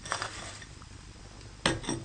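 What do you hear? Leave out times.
A hand tool scraping and raking through broken concrete rubble and sand, with irregular gritty scrapes and clinks of stone and metal, busiest in a few spells.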